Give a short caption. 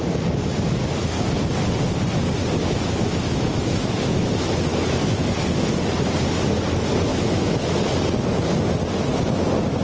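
Steady wind buffeting the microphone over rushing water and waves, a dense low rumble with no clear engine note standing out.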